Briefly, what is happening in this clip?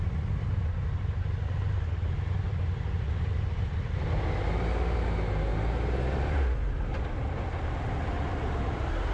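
Motorcycle engine running as the bike pulls away and rides along a street, its note rising and falling as it accelerates, over a steady low rumble of wind on the bike-mounted microphone.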